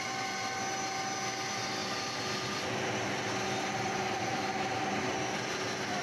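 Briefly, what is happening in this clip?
A Numatic vacuum extractor running steadily, drawing dust from an Axminster Craft bench bandsaw whose blade is cutting a curve through an inch-thick board.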